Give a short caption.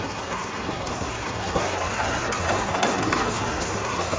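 Steady engine and road noise from inside a moving vehicle, with a few faint clicks and rattles.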